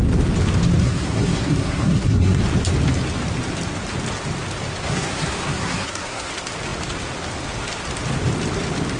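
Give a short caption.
Steady rain with rolling thunder.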